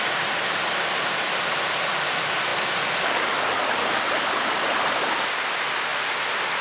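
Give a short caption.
Small shallow river running over stones.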